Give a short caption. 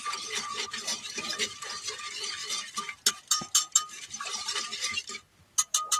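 Wire whisk beating yogurt in an aluminium pot, a fast, continuous wet swishing and rattling of the wires.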